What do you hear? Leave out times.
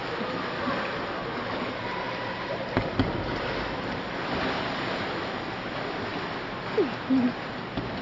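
Pool water splashing and sloshing around kayaks in an indoor pool, a steady wash of water noise with a few sharp slaps.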